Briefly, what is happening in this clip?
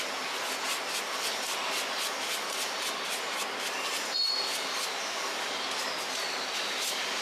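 Stiff plastic brush scrubbing the plush fur of a giant teddy bear in quick repeated strokes.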